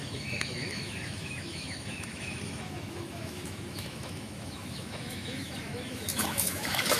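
Hand-thrown cast net splashing down onto pond water about six seconds in, a brief rushing splash lasting about a second. Before it, faint outdoor background with bird chirps.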